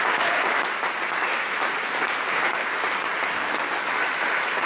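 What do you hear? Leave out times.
Audience applauding, a steady mass of clapping.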